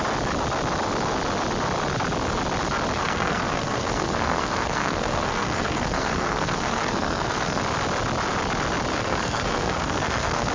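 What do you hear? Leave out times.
Cessna 172 in flight heard from inside the cabin: the piston engine and propeller drone loud and steady, mixed with the rush of air past the airframe.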